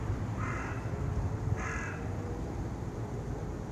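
A bird gives two short calls about a second apart, over a low steady background rumble.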